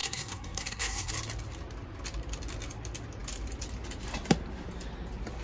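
Light irregular clicking and scraping from stirring stew in an aluminium pot with a wooden spatula while a plastic seasoning sachet is squeezed in, over a low steady hum. One sharp knock with a brief ring comes about four and a half seconds in.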